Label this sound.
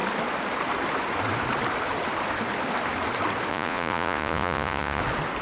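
creek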